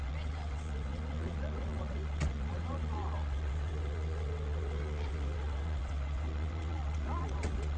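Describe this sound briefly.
Tow truck's engine idling steadily.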